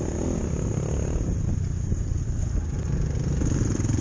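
Enduro motorcycle engine running steadily while riding, a low, rapid, even pulsing.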